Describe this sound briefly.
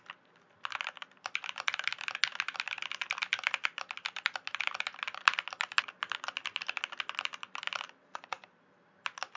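Fast typing on a YMDK SP64 aluminium split mechanical keyboard fitted with Tangerine linear switches, its case damped with tape mods.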